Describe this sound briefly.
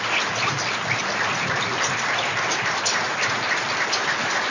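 Audience applauding.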